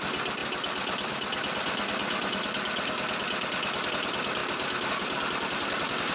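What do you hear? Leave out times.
Single-cylinder diesel engine running steadily with a rapid, even knock, under load driving a screw extruder that presses out dough strands.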